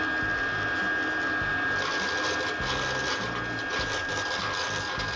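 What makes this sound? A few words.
pin mill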